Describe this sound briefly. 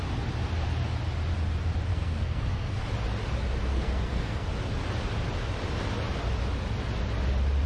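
Steady rush of wind and churning wake water on the open deck of a moving catamaran ferry, over the low, even rumble of its engines.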